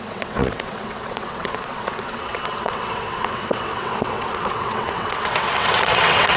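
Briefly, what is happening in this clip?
Rain falling.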